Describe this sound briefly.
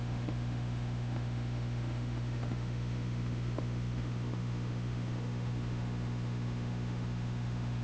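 Steady hiss with a low electrical hum, the background noise of an old analog film or video transfer.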